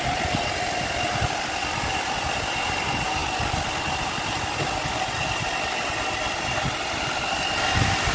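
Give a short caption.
Agaro volumizer hot-air brush running: its fan motor gives a steady whine over the rush of blown air as the brush is worked through hair.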